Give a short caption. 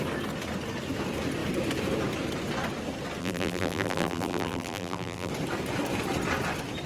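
Potato sorting machinery running: potatoes tumbling and clattering over a roller sorting table and sieve conveyor, with a steady mechanical rattle and rumble.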